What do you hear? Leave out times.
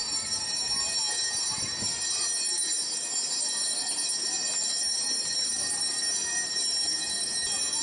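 Small altar bells ringing continuously in a steady high jingling, as they are rung during benediction while the Blessed Sacrament is carried.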